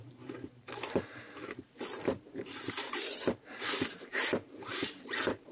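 Survivor Filter Pro hand-pump water filter being worked stroke after stroke. Each stroke gives a sharp click, with a hiss of liquid being forced through between the clicks.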